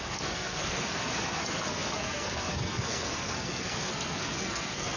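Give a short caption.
Steady hiss of rain falling.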